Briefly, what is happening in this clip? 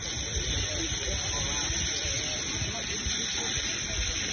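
Chicken pieces sizzling on a hot flat-top griddle: a steady, unbroken hiss.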